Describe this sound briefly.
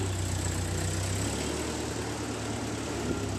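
1948 Ford 8N tractor's four-cylinder flathead engine running steadily at low speed as the tractor pulls away.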